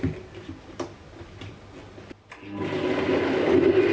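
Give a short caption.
Water running and kitchen clatter with clicks and knocks.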